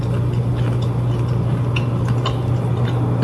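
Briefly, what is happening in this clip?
Close-miked eating of shrimp: chewing and crunching with scattered small clicks and snaps as the shells are peeled, over a steady low hum.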